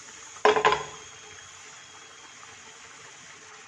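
Cumin seeds and two dried red chillies sizzling steadily in a little hot desi ghee in a frying pan, a tadka. Just under a second in, a brief loud clatter.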